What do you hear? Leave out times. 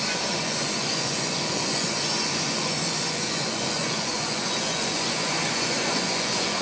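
Steady city background noise: an even hum and hiss of traffic and machinery with no distinct events.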